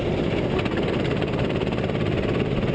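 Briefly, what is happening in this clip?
Racing go-kart engine running hard, heard from on board the kart.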